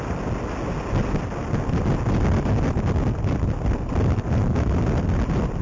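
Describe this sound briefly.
Heavy wind rushing over the microphone of a camera riding on a motorcycle at road speed, with the motorcycle engine running underneath.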